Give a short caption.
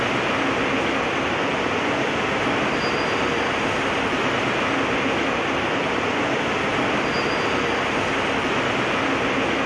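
Fully automatic foil transfer machine running, a steady even mechanical noise.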